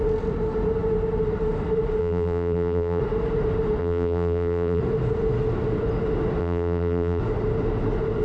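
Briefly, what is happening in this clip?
Steady, loud machine hum from the elevated Keikyu railway, holding one constant mid-pitched tone over a broad rumble.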